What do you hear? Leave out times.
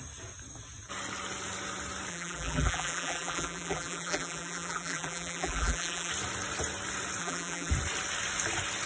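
Bacon frying in a pan on a gas hob, a loud, steady sizzle with a few knocks of a utensil.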